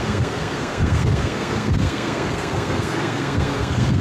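A marker writing on a whiteboard, heard as a few dull low knocks about a second, two seconds and three and a half seconds in, over a steady room hiss.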